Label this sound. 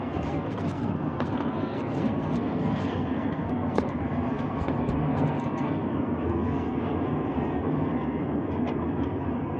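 background noise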